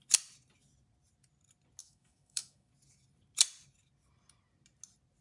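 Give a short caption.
Ketuo Ventr button-lock folding knife being opened and snapped shut repeatedly: about a dozen sharp clicks at uneven intervals as the blade locks open or closes. The knife's pivot tension is being tested after the pivot screw was retightened.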